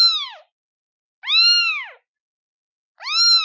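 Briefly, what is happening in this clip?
A day-old kitten meowing over and over, calling for its mother.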